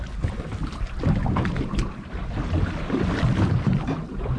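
Wind rumbling on the microphone over water sloshing against a boat hull, with a few light clicks and knocks from tackle being handled.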